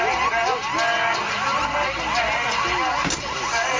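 Indistinct chatter of several voices talking over one another, over a steady low rumble, with one sharp knock about three seconds in.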